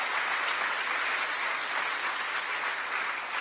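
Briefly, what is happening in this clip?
Audience applauding.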